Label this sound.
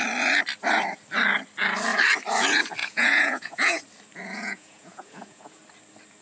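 puppy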